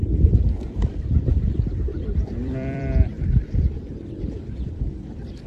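A single short bleat from a sheep or goat, about half a second long with a wavering pitch, heard about two and a half seconds in over low, uneven background noise.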